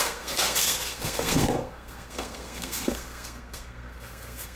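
Cardboard boxes being lifted out of a shipping case and set down on a table: a cluster of knocks and scrapes in the first two seconds, then a couple of light taps.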